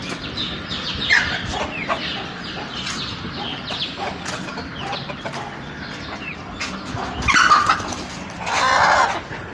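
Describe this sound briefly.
Chicks peeping in quick high chirps and adult chickens clucking as a small flock of Aseel and fancy chickens forages.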